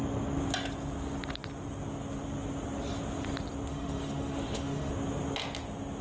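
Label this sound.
spoon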